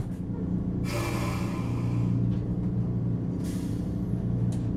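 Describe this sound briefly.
Vienna U-Bahn train pulling out of a station.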